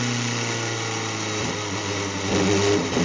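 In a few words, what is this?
race car engine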